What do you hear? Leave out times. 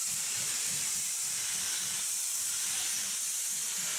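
Ty2 steam locomotive drawing close, hissing loudly from its open cylinder drain cocks over a steady rhythmic exhaust beat.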